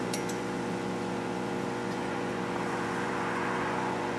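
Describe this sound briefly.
Steady electrical hum with a stack of buzzing overtones, unchanging in pitch and level throughout, with a few faint low thumps now and then.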